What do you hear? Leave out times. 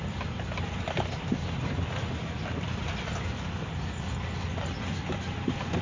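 Six-wheel lorry running low and steady inside the cab as it crawls over a rough, potholed dirt track, with scattered sharp knocks and rattles from the cab as it jolts over the ruts.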